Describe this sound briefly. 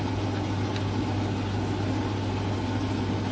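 Milling machine running with a steady hum.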